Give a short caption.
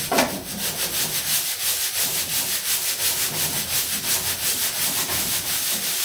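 Sand being sifted through a hanging wire-mesh sieve shaken back and forth: a steady rasping hiss of grains over the mesh.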